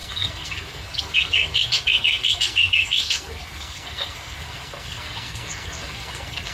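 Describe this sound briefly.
Canaries chirping, scattered short high calls throughout.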